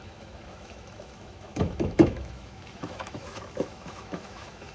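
Chopped onions and greens tipped from a plastic bowl into a steel pot of cooked ground beef, with a few loud knocks about two seconds in as the bowl hits the pot, then lighter taps as it is shaken out.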